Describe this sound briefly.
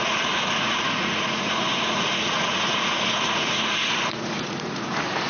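Butane torch lighter hissing steadily as its flame is held on a pot of copper oxide thermite.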